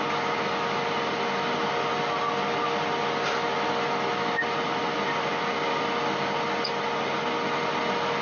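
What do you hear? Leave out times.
A steady mechanical hum on a few fixed pitches, with metal tongs clinking against a glass mixing bowl a few times as florets are dipped in batter.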